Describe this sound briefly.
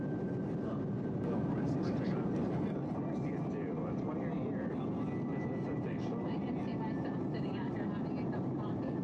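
Steady cabin noise inside an Airbus A330-200 airliner in flight: the constant rumble of engines and airflow, with faint voices of passengers in the background.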